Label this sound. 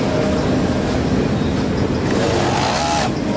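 sewing machine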